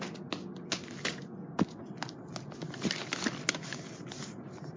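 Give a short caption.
Close-up handling noise.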